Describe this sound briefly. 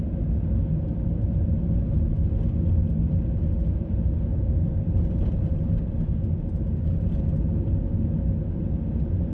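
Car driving along a road, heard from inside the cabin: a steady low rumble of engine and tyre noise.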